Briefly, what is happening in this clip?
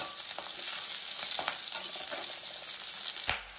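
Small onions and dried red chillies sizzling in hot oil in a kadai, with a metal spatula scraping and clicking against the pan as they are stirred.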